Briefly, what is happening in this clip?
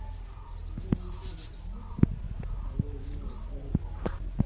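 Small birds chirping in short, high, falling calls.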